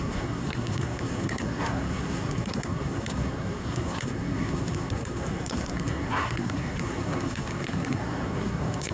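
Dwarf hamster nibbling a piece of food: small crisp clicks of chewing at an uneven pace over a steady low hum.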